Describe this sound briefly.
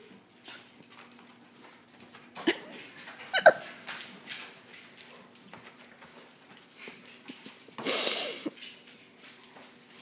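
Two dogs, a Great Dane puppy and a Ridgeback, playing chase: paws clicking and scrabbling on a hardwood floor.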